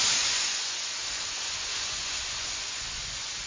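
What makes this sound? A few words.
nitrogen gas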